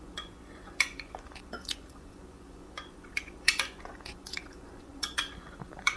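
Metal spoon clicking and scraping against the glass measuring cup in light, irregular taps while skimming milk solids off melted butter to clarify it.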